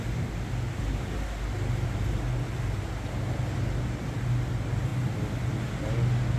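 Passenger boat's engine running with a steady low drone, with wind rumbling on the microphone.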